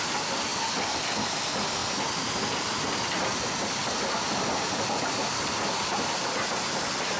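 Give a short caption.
Steady hiss of steam from a 1909 steam locomotive rolling slowly, heard close beside its driving wheels.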